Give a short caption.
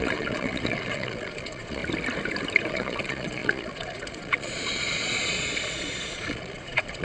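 Scuba diver breathing through a regulator underwater.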